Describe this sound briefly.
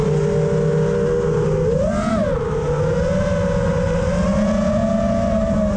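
AstroX X5 FPV racing quadcopter's brushless motors and propellers whining as it flies, several close tones shifting in pitch together with the throttle.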